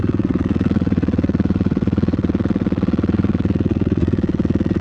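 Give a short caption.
Dirt bike engine coming off the throttle.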